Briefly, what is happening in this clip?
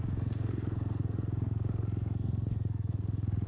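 150cc Super Hornet automatic motorcycle engine running on the road.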